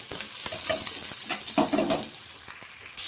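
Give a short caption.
Sliced onions sizzling in hot oil in a metal kadhai, with a steady hiss. A metal spoon stirs them, scraping against the pan a few times.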